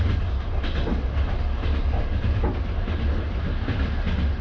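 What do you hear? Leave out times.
An old Russian compartment sleeping car running at night, heard from inside the compartment.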